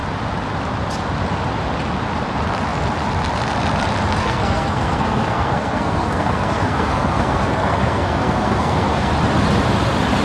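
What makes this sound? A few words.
road traffic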